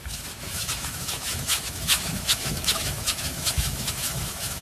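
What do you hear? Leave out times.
Hands kneading soft, unleavened puri dough in a bowl.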